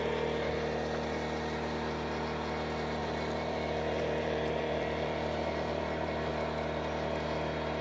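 A machine running with a steady, unchanging low hum.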